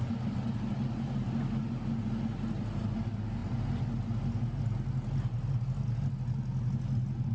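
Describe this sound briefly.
1969 Chevrolet Camaro SS restomod's LS1 5.7-litre V8 idling steadily, a low, even exhaust note with no revving.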